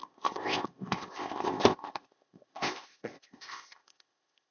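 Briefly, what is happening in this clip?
Foil wrappers of Bowman Chrome baseball card packs crinkling and tearing as they are opened by hand. The crackles come irregularly.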